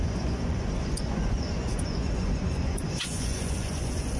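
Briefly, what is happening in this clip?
Steady low rumble of outdoor background noise.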